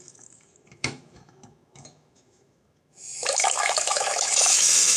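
Bathroom sink tap turned back on about three seconds in, its stream of water splashing into the basin and growing louder. Before that, a single sharp click and a few faint ticks.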